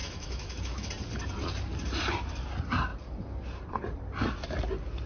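A dog panting, a run of short breaths.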